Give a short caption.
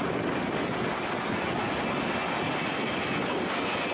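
Bombardier Flexity Outlook streetcar running along its rails as it pulls away, under a steady rush of noise.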